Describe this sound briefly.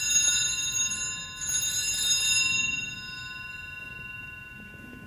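Altar bells rung at the elevation of the host during the consecration.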